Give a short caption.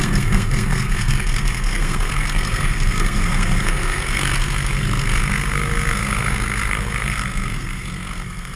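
Cessna 172RG Cutlass's four-cylinder Lycoming O-360 engine starting: a short burst.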